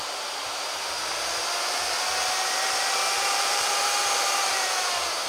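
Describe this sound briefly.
Ryobi 2-horsepower plunge router running free, held off the work at its slowest speed setting.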